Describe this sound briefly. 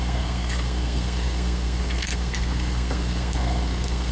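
Hard plastic parts of a Master Grade Gundam AGE-2 model kit clicking and snapping as they are pressed together by hand.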